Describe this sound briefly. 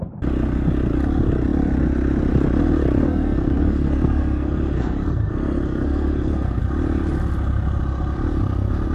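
Dirt bike engine running steadily.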